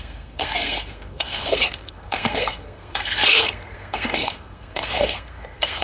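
A long metal scraper (khurchna) scraping and stirring thick carrot halwa against the bottom of a large metal kadhai, in repeated rasping strokes about two a second. Constant scraping keeps the thickening halwa from sticking to the pan.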